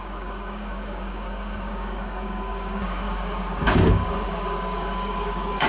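Onboard bus toilet door pulled shut with a thump about three and a half seconds in, followed about two seconds later by a sharp click from its lock lever, over the bus's steady interior hum.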